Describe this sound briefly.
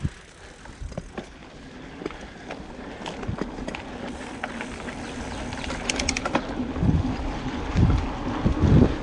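Mountain bike riding along a dirt trail: tyre and drivetrain noise with wind on the microphone.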